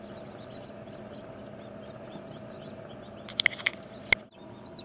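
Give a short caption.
Newly hatched chicks peeping faintly in short high notes over a steady hum.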